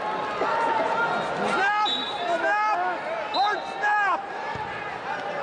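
Short, repeated shouts from coaches and fans over steady arena crowd noise, the yells coming about every half second. A single dull thump about four and a half seconds in.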